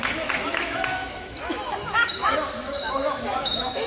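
Basketball being dribbled on a hardwood gym floor, about four bounces a second, stopping about a second in. High sneaker squeaks on the hardwood follow.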